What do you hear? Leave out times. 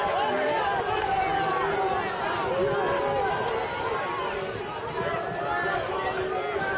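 Crowd chatter: many overlapping voices of spectators talking at once, with no single voice standing out.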